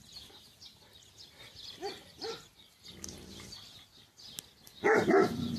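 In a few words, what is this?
dog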